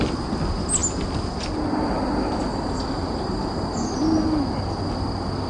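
Wild birds calling. There are a few quick high chips, then a short run of falling high notes about four seconds in, and a low call that rises and falls just after it, all over a steady high-pitched drone.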